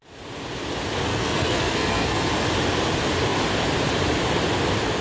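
Waterfall rushing steadily, a dense even roar of falling water that fades up just after a sudden cut at the start.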